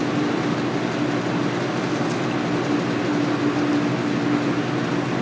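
Steady mechanical hum with one low, even droning tone and no change in level.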